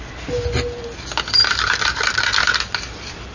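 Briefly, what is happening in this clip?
Wooden craft stirring sticks clicking and scraping against the walls of plastic cups of acrylic pouring paint as the paint is stirred and the cups handled, in three spells of rapid clicking with a few sharper knocks. A couple of brief, faint squeaks come from a pet bird.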